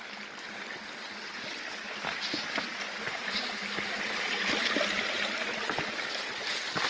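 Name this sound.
stream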